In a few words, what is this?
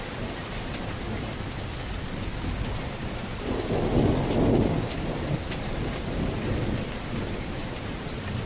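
thunderstorm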